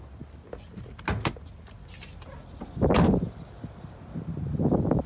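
Hood of a 2012 Toyota FJ Cruiser being popped open. A couple of sharp clicks come from the release lever and latch about a second in, a loud thump follows about two and a half seconds in, and there is handling noise near the end as the hood is raised.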